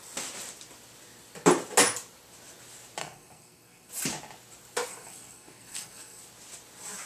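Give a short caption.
Irregular knocks and clatters of hard objects being handled and set down, about eight sharp ones scattered through.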